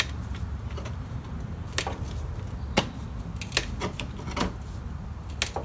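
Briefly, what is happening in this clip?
Hand-lever grease gun pumping grease into the blade-spindle grease fitting of a Snapper Comet mower.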